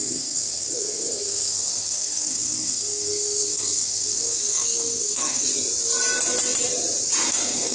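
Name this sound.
griddle sizzling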